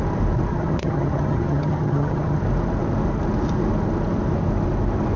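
Steady low rumble of a car's road and engine noise heard inside the cabin while cruising at highway speed, with a brief click about half a second in.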